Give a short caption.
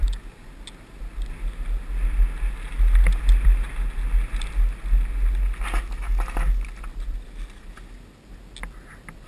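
Wind buffeting a helmet-mounted action-camera microphone while a Cube hardtail mountain bike rolls down a gravel and dirt track, its tyres crunching and the frame and chain rattling with scattered clicks.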